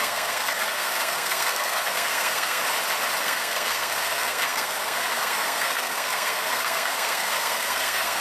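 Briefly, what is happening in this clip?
Heavy summer rain falling steadily, a dense, even hiss of drops.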